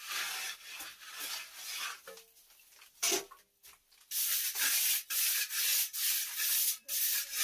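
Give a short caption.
A trowel scraping and smoothing cement plaster on a wall in repeated rubbing strokes.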